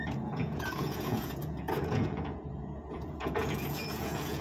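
Excavator's diesel engine running steadily under bursts of metallic clanking and scraping, about a second in, around two seconds, and again from about three and a half seconds.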